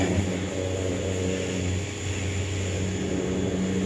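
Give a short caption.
Pressure washer running steadily under a jet of water, its motor hum mixed with the hiss of the spray hitting the mower deck; the hiss swells and eases as the spray moves across the deck.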